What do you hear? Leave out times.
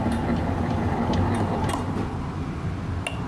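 12 V 240 W electric winch motor and gearbox running with a steady hum.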